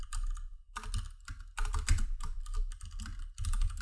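Typing on a computer keyboard: quick runs of key clicks with a couple of short pauses, as a message is typed out.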